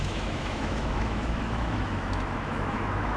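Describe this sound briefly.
A car going by on the street: a low engine rumble.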